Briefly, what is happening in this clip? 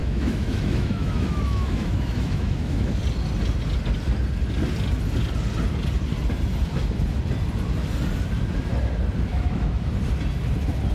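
Slow CSX freight train's cars rolling past with a steady low rumble.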